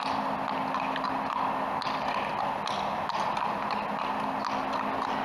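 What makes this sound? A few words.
horse hooves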